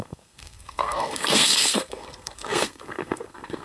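Close-miked eating sounds: wet chewing and mouth clicks, with a loud burst of noise about one and a half seconds in, then slurping a mouthful of rose-sauce spaghetti near the end.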